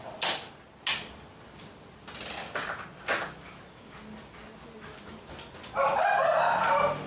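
Hard plastic clicks and knocks as the parts of a pink toy kitchen set are handled and fitted together, a few separate sharp clacks. About five and a half seconds in, a louder rough, grainy sound lasting just over a second.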